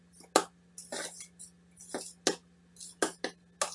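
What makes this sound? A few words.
spoon and bowl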